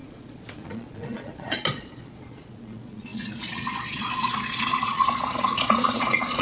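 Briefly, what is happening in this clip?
Pork broth poured from a glass measuring jug through a stainless steel funnel into a large glass mason jar.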